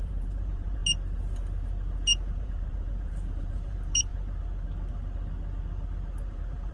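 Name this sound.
scan tool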